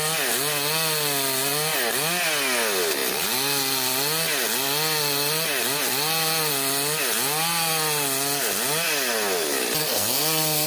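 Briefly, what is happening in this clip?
STIHL MS 382 two-stroke chainsaw ripping a log lengthwise under load.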